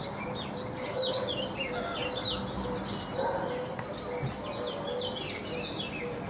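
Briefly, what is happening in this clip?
Small birds chirping and twittering in quick, overlapping calls.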